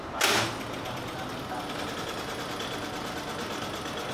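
Ship's engine-room machinery, diesel generators running, heard as a steady fast mechanical clatter. One loud, sharp clack comes about half a second in.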